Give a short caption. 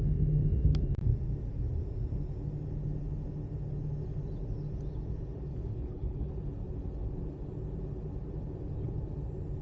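Low steady rumble of a Gozaisho Ropeway gondola travelling along its cable, heard from inside the cabin.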